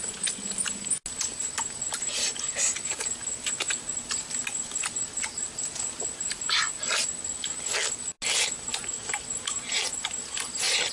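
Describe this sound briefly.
Close, wet chewing and lip-smacking of someone eating grilled pork rib off the bone with their hands.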